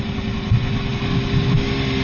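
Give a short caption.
Quad bike engine running, its pitch rising and falling repeatedly with the throttle over a rough dirt track.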